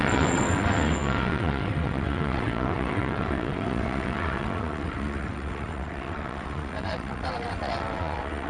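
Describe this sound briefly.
Twin-engine jet airliner's engines at takeoff power as it climbs out and passes.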